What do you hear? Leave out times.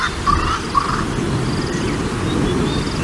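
Low wind rumble on an outdoor camera microphone.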